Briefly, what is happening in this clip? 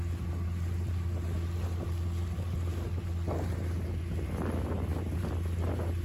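Motorboat engine running at a steady low hum, with water splashing and rushing past the hull now and then.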